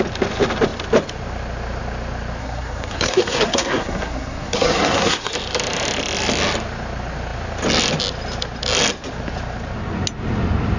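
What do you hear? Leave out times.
Heavy loader's engine running with a steady low rumble, while scraping and clunking sounds come in several bursts as the wooden ice shack is set down onto a steel flatbed trailer.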